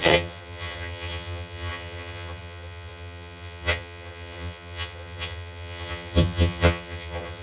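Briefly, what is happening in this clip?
Gloved hands handling small phone parts on a silicone repair mat: scattered light clicks and taps as the mainboard is set and pressed into the phone's frame.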